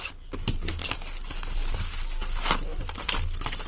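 Plastic shrink wrap being torn and crinkled off a trading-card hobby box, a dense run of small crackles and clicks throughout.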